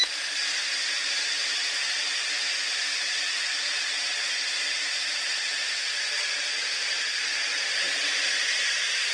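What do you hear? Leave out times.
Sharper Image DX-4 quadcopter hovering, its four small motors and propellers giving a steady high whir.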